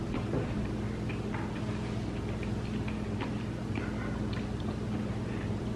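A person chewing a mouthful of cooked cauliflower, sausage and cheese, faint, with scattered small mouth clicks over a low steady hum.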